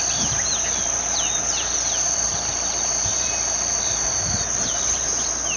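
A steady high-pitched insect trill, with a second, lower trill that stops about four seconds in, and many short falling bird chirps scattered over it.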